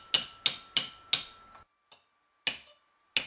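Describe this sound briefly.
A hammer striking a steel dapping punch into copper sheet clamped in a vise, each blow a sharp metallic tap, denting the copper for air chasing.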